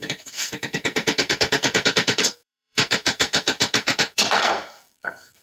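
Rapid, even clicking from a hand tool working the bolt in a steel blank held in a bench vise, about ten clicks a second. It comes in two runs with a short break and ends in a brief scrape.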